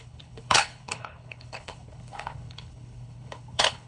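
Clear plastic coin capsules holding silver panda coins clicking against each other and against a plastic coin tube as they are handled and stacked: a handful of sharp clicks, the loudest about three-quarters of a second in and again near the end, over a faint steady hum.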